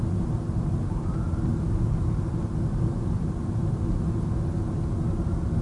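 Steady low road and engine noise heard inside a car cruising on a highway. A faint tone rises about a second in and again near the end.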